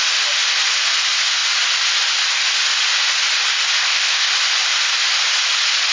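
Fountain jet spraying up and splashing back down into its pond: a steady, high hiss of falling water with no rumble beneath it.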